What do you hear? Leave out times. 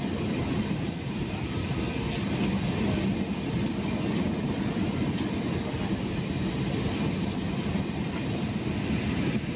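Steady, loud cabin noise of a jet airliner in flight: the turbofan engines and rushing air make a continuous low rumble.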